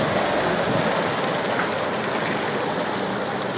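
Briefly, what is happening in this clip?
Jacuzzi jets churning the water in a boat hull made into a hot tub: steady bubbling and splashing.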